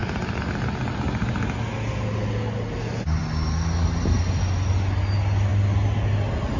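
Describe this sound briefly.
Semi-truck diesel engines.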